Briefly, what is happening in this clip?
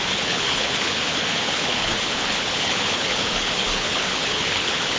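Small waterfall cascading down a rocky brook: a steady rush of falling, splashing water.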